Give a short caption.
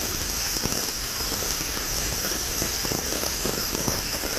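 A steady, high-pitched chorus of insects over an even hiss, with many soft, irregular taps underneath.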